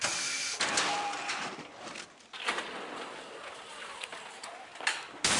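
Noisy bursts and rushing as a car is hurled through the air, then a loud crash begins near the end as it comes down.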